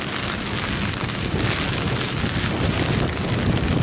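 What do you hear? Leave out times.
Steady rain falling and pattering on surfaces, with scattered sharper drops and knocks. A faint low steady hum runs underneath.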